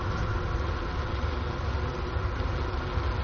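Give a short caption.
Honeybee winter cluster humming steadily inside the hive: a low drone with higher overtones above it, picked up close at the inner-cover hole.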